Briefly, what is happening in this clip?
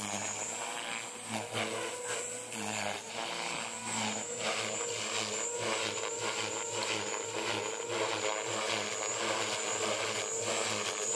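JR Forza 450 radio-controlled helicopter in flight, its rotor and motor making a steady high whine that rises and falls in pitch as it manoeuvres.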